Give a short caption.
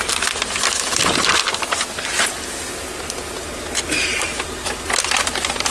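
Irregular clicks, scuffs and rustling close to the microphone over a low steady hum: handling noise.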